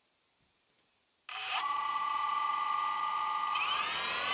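DJI Phantom quadcopter's electric motors starting suddenly about one and a half seconds in and spinning with a steady high whine, then rising in pitch near the end as the propellers throttle up for takeoff.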